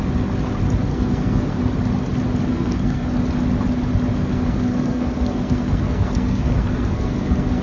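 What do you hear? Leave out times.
Water trickling and splashing down a stacked-stone fountain wall into its basin, steady throughout, with a steady low hum underneath.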